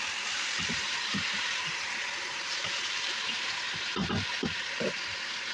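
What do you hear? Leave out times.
Bone-in lamb pieces sizzling in hot vegetable oil with onions in a metal pot. Stirring with a wooden spoon brings scattered knocks and scrapes against the pot.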